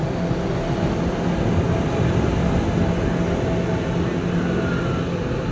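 Waves breaking and washing up the shore, with wind rumbling on the microphone and a steady low drone underneath.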